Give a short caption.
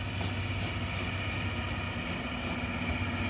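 Departing passenger train.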